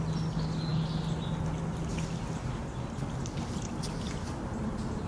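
White-tailed deer wading in a shallow creek, its hooves splashing and dripping in the water in short sharp strokes, mostly in the second half, over the creek's steady trickle. A low steady hum runs through the first half.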